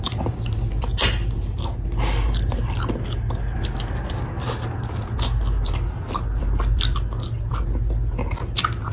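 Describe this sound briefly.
Close-miked eating: a person chewing salmon head in vinegar stew and rice, eaten by hand.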